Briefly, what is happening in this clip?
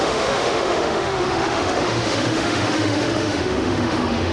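A field of dirt late model race cars with GM 602 crate V8 engines running at racing speed around the oval, a steady dense blend of engine noise.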